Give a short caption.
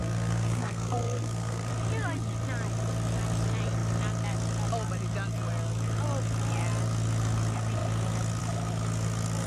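Tractor engines idling steadily: an even low hum with no revving, and indistinct voices in the background.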